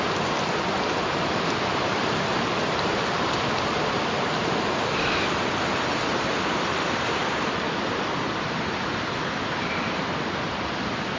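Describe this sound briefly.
Fast-flowing, muddy river rushing past close by in a steady, unbroken wash of water noise.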